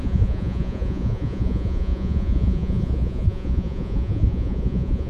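Cabin noise of a car being driven: a steady low rumble of engine and tyres on the road, with one brief louder low thump about two and a half seconds in.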